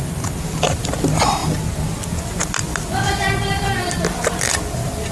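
A steel cleaver cutting through cauliflower on a plastic cutting board: a handful of separate sharp crunching cuts and taps. About two and a half seconds in, a brief pitched call or voice, about a second long, sounds in the background.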